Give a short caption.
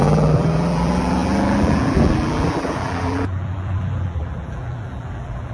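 Lifted Chevrolet Silverado's cammed V8 running through a Borla XR1 exhaust, revving and pulling away, its pitch climbing steadily as it accelerates past.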